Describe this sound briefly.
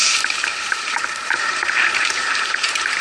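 Mountain bike riding over a rough dirt forest trail: tyre noise on dirt and leaves with frequent sharp clicks and rattles as the bike jolts over the ground.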